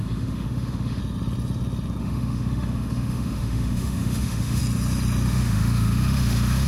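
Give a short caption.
BMW R 1250 GS motorcycles' boxer-twin engines running as the bikes ride by, the engine note rising and falling with the throttle.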